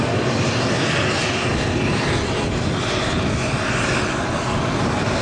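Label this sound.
propeller aircraft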